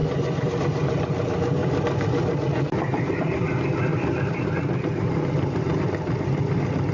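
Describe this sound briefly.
Electric meat grinder running steadily under load with a motor hum, a fine crackling running through it as crunchy cookies are crushed through the grinding plate.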